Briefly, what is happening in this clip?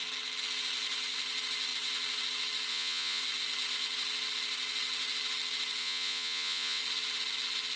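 Two coupled brushless RC motors spinning steadily, one driving and the other held under ESC braking load at about 150–180 watts. The sound is an even electric whine of a few held tones over a high hiss, with no change in speed.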